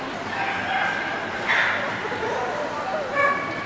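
A dog barking in a large, echoing show hall: two short barks, the first just under two seconds in and the second about three and a half seconds in, over the murmur of a crowd.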